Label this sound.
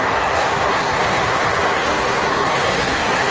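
train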